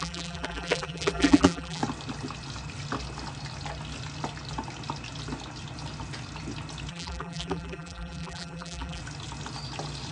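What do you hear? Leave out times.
Pork belly frying in hot oil in a pan: a steady sizzle full of sharp pops and crackles.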